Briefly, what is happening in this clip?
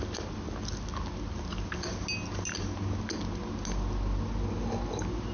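Close-miked mouth sounds of a person chewing a bite of soft pizza.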